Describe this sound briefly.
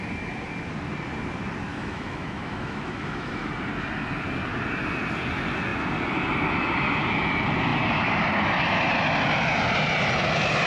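British Airways Boeing 787 Dreamliner jet engines passing low overhead on approach.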